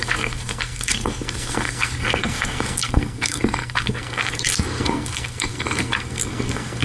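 Close-miked eating sounds: a banana being bitten and chewed, with many sharp wet mouth clicks and smacks. They stop abruptly near the end.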